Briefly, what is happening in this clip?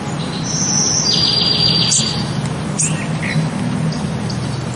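Several birds singing.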